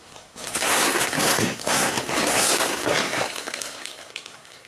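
A plastic poly mailer bag crinkling and rustling as it is handled. The crinkling starts about half a second in, lasts about three seconds and then dies down to a few faint ticks.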